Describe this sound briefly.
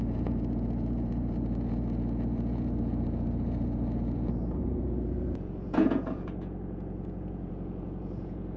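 Stick (SMAW) arc welding on steel pipe: the arc's steady crackling hiss over the drone of an engine-driven welding machine.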